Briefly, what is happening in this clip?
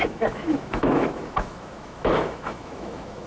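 A scuffle: punches and blows land on a man in a series of about seven heavy thuds at uneven intervals, mixed with short grunts.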